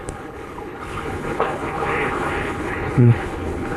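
A few faint duck quacks over quiet marsh background, with a single sharp click about one and a half seconds in and a brief low sound near the end.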